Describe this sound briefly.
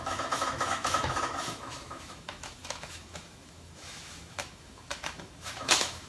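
Wide two-inch brush scrubbing watery acrylic paint onto a stretched canvas.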